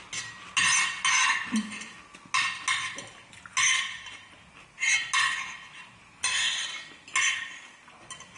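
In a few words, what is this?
fork on plate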